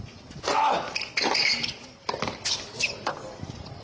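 Tennis point opening with a serve: a sharp hit of racket on ball about three-quarters of a second in, then several more sharp hits and bounces of the ball during the rally.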